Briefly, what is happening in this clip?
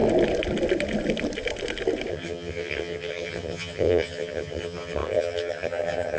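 Underwater sound picked up by a camera below the surface: water gurgling and sloshing, with many scattered sharp clicks.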